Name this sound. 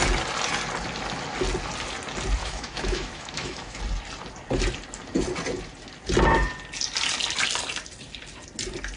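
pouring liquid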